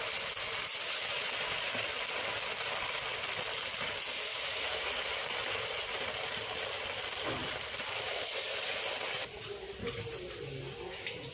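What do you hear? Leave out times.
Rice-batter fritters (punugulu) deep-frying in hot oil, a steady sizzle and crackle that flares up loudly several times as more batter goes into the pan.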